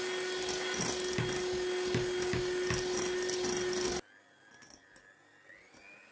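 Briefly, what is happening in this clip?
Electric hand mixer running at speed, its beaters whipping egg whites in a glass bowl, with a steady motor hum.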